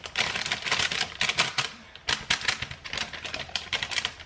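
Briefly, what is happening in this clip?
A crinkly plastic bag of leafy greens being handled and shaken out into a bowl: a fast, irregular crackling.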